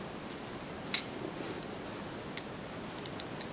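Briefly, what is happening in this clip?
Steel tweezers working in a brass lock cylinder's pin chambers, drawing out the hard serrated driver pins one by one: faint, scattered metallic clicks and ticks at irregular intervals.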